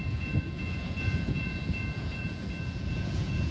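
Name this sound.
freight train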